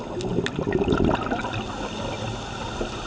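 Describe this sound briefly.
Scuba diver's regulator breathing heard underwater.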